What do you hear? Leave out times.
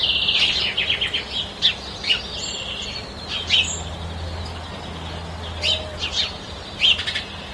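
Small garden songbirds singing and calling: high, rapid trilled phrases in bursts, with short chirps in between.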